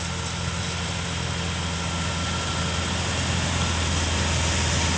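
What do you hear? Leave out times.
Fendt 930 tractor's six-cylinder diesel running steadily under load while towing a Kverneland u-drill seed drill through the soil.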